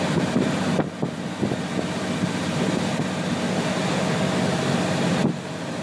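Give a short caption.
KiHa 48 diesel railcar running along the line: a steady engine and running noise with a whine, peppered with many sharp clicks and knocks from the wheels on the track.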